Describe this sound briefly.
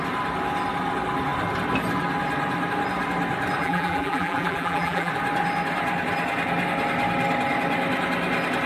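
Two-wave W-beam guardrail roll forming machine running: a steady mechanical hum with a constant high whine, growing slightly louder over time.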